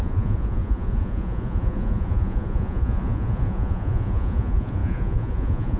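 Steady road and engine noise inside the cabin of a moving car, a low rumble.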